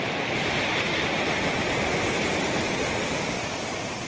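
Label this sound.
ocean waves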